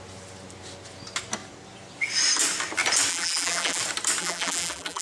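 McCormick-Deering Model M 1.5 hp stationary engine being spun over by hand in a starting attempt that does not catch. There are a couple of clicks, then about two seconds in a fast, loud run of metallic clicking and clattering from the turning flywheels and gear.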